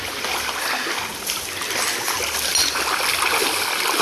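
River water splashing and lapping as a person swims through it, a steady wash of small splashes with one sharper splash about two and a half seconds in.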